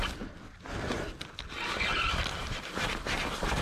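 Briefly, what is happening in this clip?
Spinning fishing reel being wound in on a steady lure retrieve, with rustling and handling knocks.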